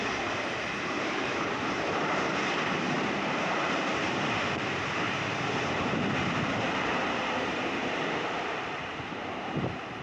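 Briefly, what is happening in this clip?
Jet airliner's engines landing and rolling out on the runway.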